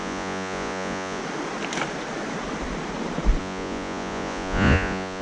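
Steady rush of flowing stream water, with a couple of faint knocks and a brief louder noise near the end.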